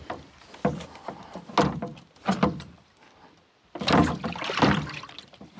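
British Seagull Forty Plus two-stroke outboard being pull-started with its starter cord: a few short, irregular bursts as the engine is turned over, with the longest near the end, but it does not catch and run.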